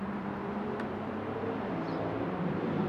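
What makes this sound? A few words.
vehicle engine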